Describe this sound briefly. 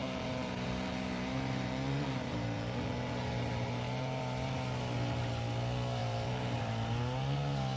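Stihl two-stroke chainsaw at full throttle cutting through a large wooden beam. The engine pitch dips and recovers several times as the chain bogs down under load.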